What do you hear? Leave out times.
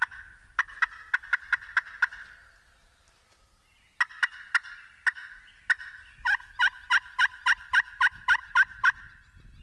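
Turkey yelping in two runs of sharp, evenly spaced yelps.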